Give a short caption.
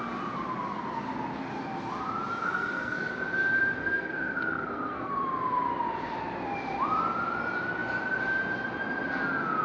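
Emergency-vehicle siren wailing.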